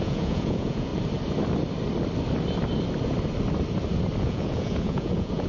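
Wind buffeting the microphone on a moving motorcycle, a steady loud rumble with the motorcycle's running and road noise beneath it.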